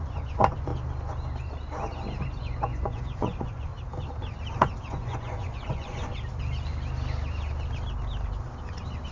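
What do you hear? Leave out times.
Chickens clucking, with short calls scattered over a steady low hum and a few sharp clicks.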